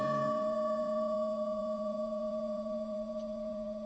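Buddhist bowl bell struck once, ringing on with a steady pure tone that slowly fades, in the pause between lines of chanting.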